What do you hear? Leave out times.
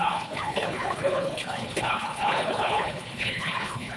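Indistinct background voices talking throughout, over a faint sizzle of butter foaming in a hot wok.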